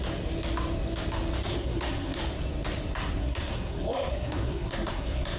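Table tennis forehand rally: the celluloid ball clicking off the paddles and bouncing on the table in a steady back-and-forth rhythm, about three to four clicks a second. A brief voice sound cuts in a little past the middle.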